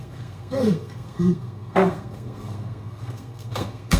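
Three short vocal grunts from a man in the first two seconds, the first falling in pitch. Near the end, a bathroom door slams shut with a heavy thud, the loudest sound.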